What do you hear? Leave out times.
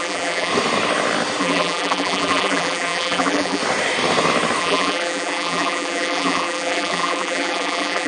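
Electric hand mixer running at a steady speed, its beaters whisking thick egg-and-flour cake batter in a bowl.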